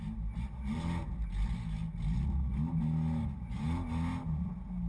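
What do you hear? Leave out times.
Off-road 4x4's engine revving hard under load.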